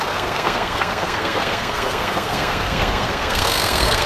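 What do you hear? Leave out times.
Steady rush of water along the hull of a J24 sailboat under way.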